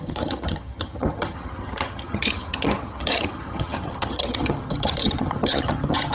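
Small electric screwdriver driving the screws of a plastic screw-terminal block: a low motor hum starts about one and a half seconds in, with irregular sharp clicks and ratcheting throughout.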